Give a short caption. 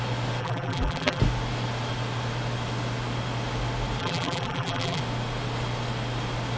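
Steady low mechanical hum of workshop background noise.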